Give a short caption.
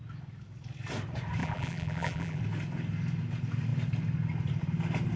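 Clothes being hand-washed in a basin of soapy water: irregular splashes and sloshing as the laundry is scrubbed and dunked, ending with water pouring off a garment lifted from the tub.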